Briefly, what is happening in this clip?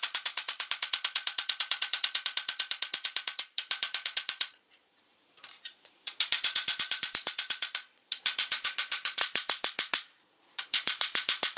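Small hammer rapidly striking a thick steel bracket held over a pipe in a bench vise, metal on metal, to bend a lip over.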